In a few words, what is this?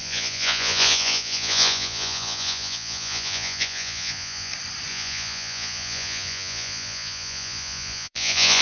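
dry leaves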